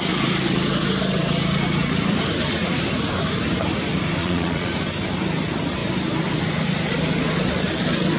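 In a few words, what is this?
ambient noise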